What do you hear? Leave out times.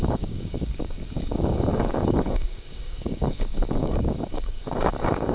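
Uneven rumbling handling and wind noise on a body-worn camera's microphone as the wearer moves about.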